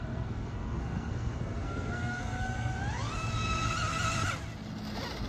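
Electric RC rigger boat's motor and propeller whining at speed. The whine climbs in pitch about two and a half seconds in, holds briefly and then cuts off abruptly, over a steady low rumble.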